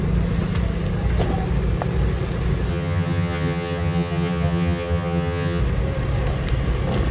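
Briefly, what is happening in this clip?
Wood fire in a chulha under a cooking pot, with a low steady rumble and scattered sharp crackles and pops.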